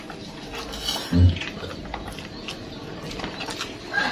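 Eating by hand: fingers working rice on a plate and chewing, with small clicks and a short low thump about one and a half seconds in. Near the end a rooster starts crowing.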